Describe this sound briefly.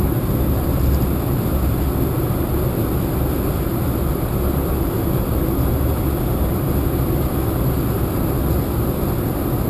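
Steady low rumble of a car driving along a sealed road, heard from inside the cabin: tyre and engine noise, even throughout.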